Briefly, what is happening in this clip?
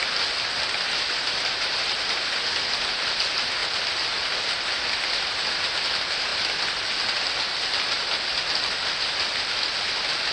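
Rows of shuttle power looms running together, their many overlapping strokes merging into a dense, steady clatter that stays even throughout.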